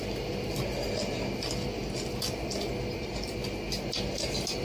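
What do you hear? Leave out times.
Close-up eating sounds.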